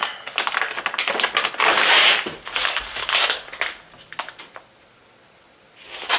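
Plastic mailer bag and plastic-wrapped underwear packaging crinkling and rustling as they are pulled open and handled, dying away about four seconds in. A short, louder burst of sound comes near the end.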